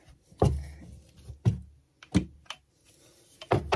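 Hand hex-die lug crimping tool squeezing a copper lug onto 4/0 gauge battery cable: about five sharp, irregular clunks as the handles are worked and the die compresses the lug, the loudest about half a second in.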